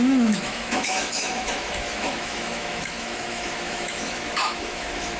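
Fingers picking food off a plate while eating by hand: scattered light clicks and scrapes against the plate, with a short rising-and-falling hum near the start.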